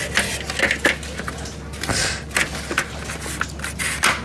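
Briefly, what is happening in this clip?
Plastic grille of a vintage Mistral exhaust fan being handled and fitted onto its housing: a string of irregular plastic clicks and knocks.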